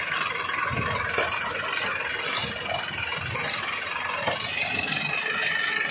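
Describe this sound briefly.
Tractor engine running steadily under load as the tractor drives over and flattens banana plants.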